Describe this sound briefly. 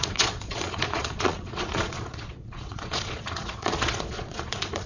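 Plastic mailer bag crinkling and crackling as it is handled and pulled open by hand, in a continuous, irregular run of crackles.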